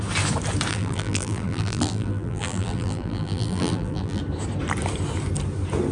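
An English bulldog mouthing and biting at an apple slice held out by hand, with scattered short clicks and crunches.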